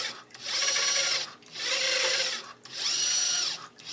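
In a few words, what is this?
scanner motor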